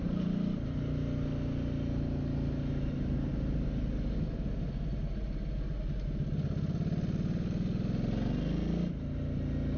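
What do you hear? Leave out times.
Motorcycle engine running under way, heard from the bike itself. The revs climb and fall back several times with throttle and gear changes.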